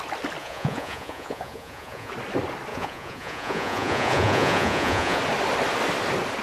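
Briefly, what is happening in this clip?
Small sea waves washing onto a beach.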